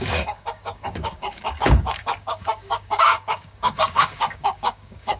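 Several chickens clucking and squawking in quick, short calls several times a second, with a low thump about one and a half seconds in.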